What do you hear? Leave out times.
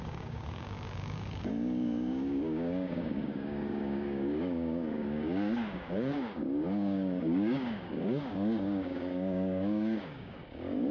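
Off-road dirt bike engine revving up and down over and over while riding a rough forest trail, with sudden jumps in sound a few times.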